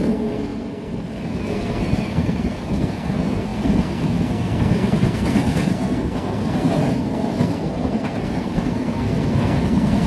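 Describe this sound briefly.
Passenger trains running past at speed, loud and continuous. First comes the tail of a rake of sleeper coaches.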